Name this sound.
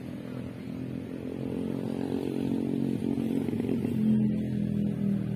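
motorcycle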